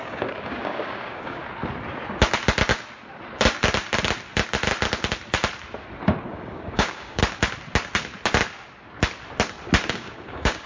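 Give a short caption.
Firecrackers going off in quick strings of sharp cracks.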